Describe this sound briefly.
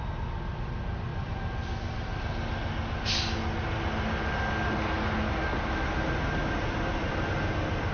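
Norfolk Southern diesel locomotives passing close by with a steady engine and wheel rumble, and a multi-note air horn.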